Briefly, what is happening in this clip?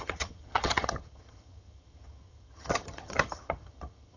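Folded paper poster being handled and opened out: a run of quick, irregular crinkles and crackles of paper, a short pause.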